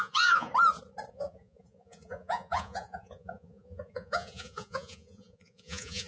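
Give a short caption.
Gultair puppies growling at each other as they play-fight, in several long bouts.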